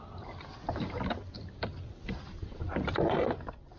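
Small clicks and knocks of a tool working on a kayak's pedal drive unit while a screw on it is tightened, with a louder clatter of hard parts about three seconds in; the drive had been popping loose. Low water and wind rumble underneath.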